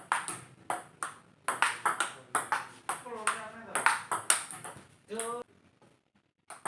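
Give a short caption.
Table tennis ball clicking back and forth off paddles and the table in quick rallies, in several runs of rapid clicks broken by short pauses between points.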